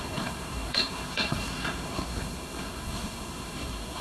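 Small, sharp plastic clicks as cable plugs are handled at the side of a portable DVD player: two distinct clicks about a second in, with a few fainter ticks around them.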